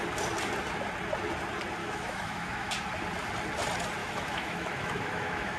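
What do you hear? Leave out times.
Large demolition excavator running as its grab tears into the timber and brick of an old building, with a steady crackle of splintering wood and falling debris and a few sharp cracks and knocks.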